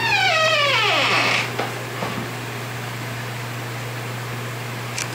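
A cat's single long meow, falling steadily in pitch, over a steady low hum.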